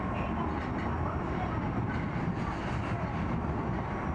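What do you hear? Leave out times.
Running noise heard inside an Osaka Metro 30000 series subway car, with Mitsubishi IGBT-VVVF traction, travelling through a tunnel.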